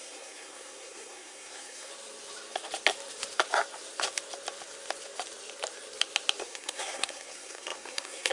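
Glue-based slime being stirred in a plastic container, giving irregular sticky clicks and pops that begin about two and a half seconds in, over a faint steady hum.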